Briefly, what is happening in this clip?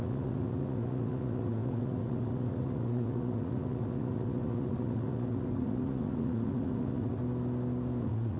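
Cessna 340's twin piston engines and propellers running in flight, a steady pitched drone heard from inside the cabin.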